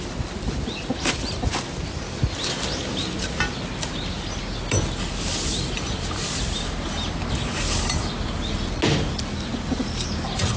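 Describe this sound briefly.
Dry rice husks rustling and swishing as a hoe spreads and rakes them across a coop floor.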